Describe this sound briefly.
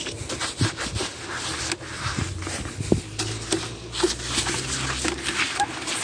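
A soapy sponge scrubbing a scooter's plastic bodywork: irregular rubbing and scraping with scattered clicks and a few short squeaks.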